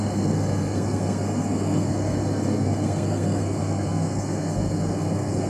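Steady hiss with a constant low hum underneath: the amplified background noise of a voice recording played back to listen for spirit voices.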